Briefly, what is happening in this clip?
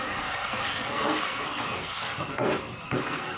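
Spatula stirring and scraping cooked shredded turnip in a pan.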